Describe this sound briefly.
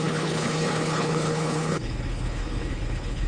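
Skid steer loader engine running steadily as the machine works.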